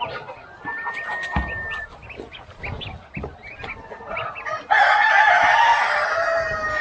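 A rooster crowing once, a long call starting about five seconds in, the loudest sound. Under it, short soft peeps from newly hatched goslings at the nest.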